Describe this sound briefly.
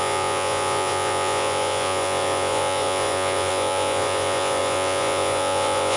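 Air compressor running with a steady hum and a constant tone, supplying the air nailer.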